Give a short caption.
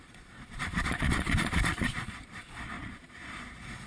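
Skis sliding and scraping over packed snow, with scattered sharp knocks and clicks from poles and gear.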